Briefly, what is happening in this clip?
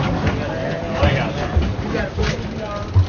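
Indistinct voices of people talking and calling out on a fishing boat over a steady background of boat and wind noise, with a few short knocks.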